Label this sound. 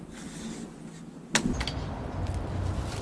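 metal arm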